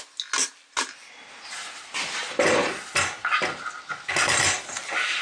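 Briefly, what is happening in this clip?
A run of sharp clicks and knocks as small metal parts and tools are handled on a workbench.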